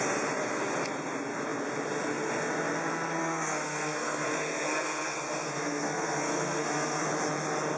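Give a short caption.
Racing kart engines buzzing as karts run on the circuit, their pitch rising and falling with throttle and gear-free revs through the corners.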